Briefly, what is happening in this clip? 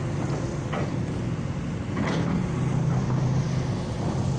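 A motor running steadily with a low drone. A few sharp knocks come over it.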